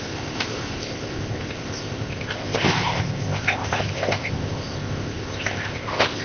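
A hooked fish splashing and thrashing at the water's surface, a run of sudden splashes starting about two and a half seconds in. A faint steady low hum runs under the middle of it.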